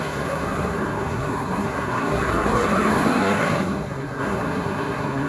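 Engine of a large Caterpillar forklift running as the forklift drives and turns, a steady engine sound that swells a little in the middle and eases off about three and a half seconds in.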